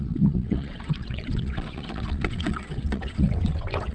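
Kayak moving along the water: water lapping and splashing against the hull over a low, uneven rumble, with scattered small knocks.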